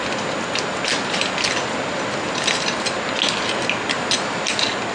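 Kitchen knife cutting the gills of an arakabu (marbled rockfish) free from the head, a string of faint, crisp, irregular snips and crunches as the blade works through gill and cartilage.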